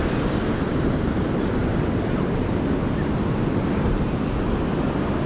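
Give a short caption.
Ocean surf breaking and washing up a sandy beach in a steady rush, with wind buffeting the microphone.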